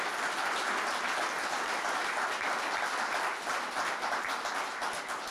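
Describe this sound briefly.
Audience applauding.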